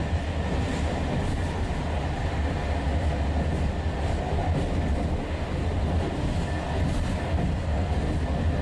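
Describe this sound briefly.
Passenger train running along the track: wheel and rail noise mixed with rushing air at an open coach window.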